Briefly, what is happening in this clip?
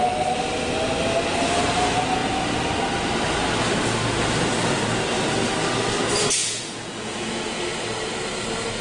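JR West commuter electric train pulling away from the platform and accelerating past, its traction motors whining in rising pitch over building wheel-on-rail noise.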